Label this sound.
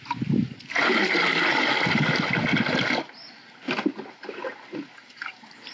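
pouring liquid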